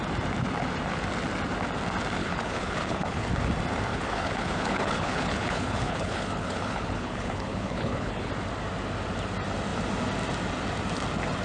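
A 2012 Ford F-150's 5.0-litre V8 idling steadily under an even hiss, with a few faint clicks.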